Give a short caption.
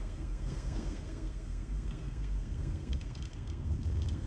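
Car driving on a wet road, heard from inside the cabin: a steady low rumble from the engine and road, with the hiss of tyres on wet pavement and a few short sharp noises.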